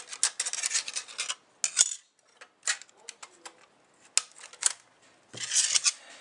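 Plastic PCMCIA slot blanks being worked out of a Dell Latitude C600 laptop's card slot: a quick run of plastic clicks and scrapes, then a few separate clicks and a short scrape about five and a half seconds in.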